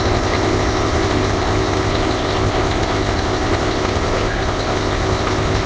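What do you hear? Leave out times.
Heavy tipper truck's diesel engine idling steadily, with a deep, even running sound.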